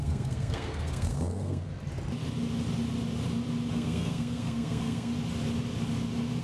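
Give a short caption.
Racing-car V8 engine sound.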